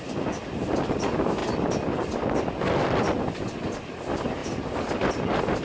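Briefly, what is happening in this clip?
LNER A4 Pacific steam locomotive 60009 running along the line, heard from beside its cab, a steady rush of noise broken by irregular clatter from the wheels and track.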